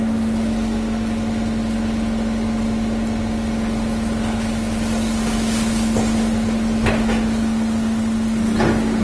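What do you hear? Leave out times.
Hydraulic waste press running while it compacts a load of mixed industrial waste.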